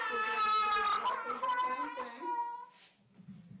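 Infant crying hard as a nasopharyngeal swab is inserted into the nose: one long, loud wail over the first two seconds or so, then dying down near the end.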